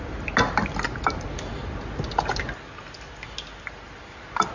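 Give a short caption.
Scattered sharp clicks and taps, about half a dozen.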